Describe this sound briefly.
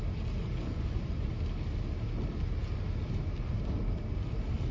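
Steady road noise inside a car driving on a wet expressway in heavy rain: a low rumble of tyres and engine under a wet hiss.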